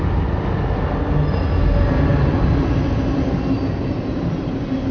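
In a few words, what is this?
freight train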